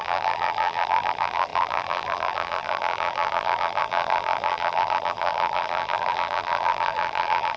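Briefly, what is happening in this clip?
HO scale model freight train running past: a steady, fast metallic rolling clatter of the wheels on the track with a steady hum.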